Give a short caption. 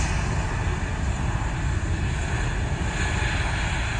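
Airbus A380's four Engine Alliance GP7200 turbofans spooling up for takeoff.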